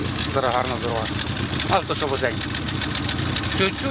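Car engine idling steadily with a low, even rumble while a man talks over it.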